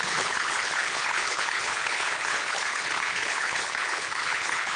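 Audience applauding, a dense, steady clatter of many people clapping.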